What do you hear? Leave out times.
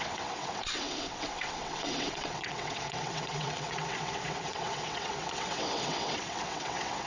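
Scattered soft ticks and rustles of hamster pups moving in wood-shaving bedding.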